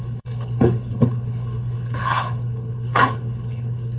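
Kitchenware knocked and set down on a wooden countertop: three sharp clunks, two close together about a second in and one about three seconds in, with a brief scrape between them.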